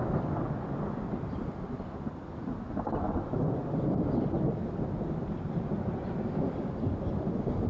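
Thunder rumbling long and low, loudest right at the start, with a second sharper peak about two and a half seconds in before it rolls on.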